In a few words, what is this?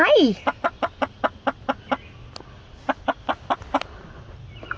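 chicken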